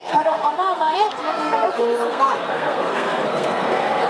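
Several voices chattering over one another, some of them high-pitched, at a steady level.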